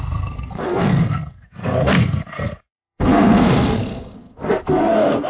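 Several loud lion roars in a row, the film-logo lion roar of the MGM intro, with a short break of silence about two and a half seconds in.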